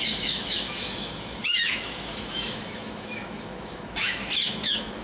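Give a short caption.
Parrots squawking in quick runs of harsh, repeated calls.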